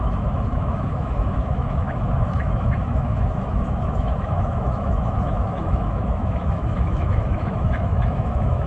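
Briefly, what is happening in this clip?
Mallard ducks quacking.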